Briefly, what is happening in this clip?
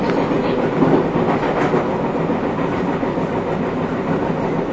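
Running noise inside the motor car of a JR 221 series electric train.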